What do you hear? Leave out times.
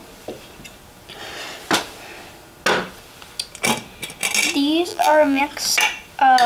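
A metal spoon clinking and scraping against glass jars and bowls, and glass jars set down on a wooden table: scattered sharp clicks and knocks.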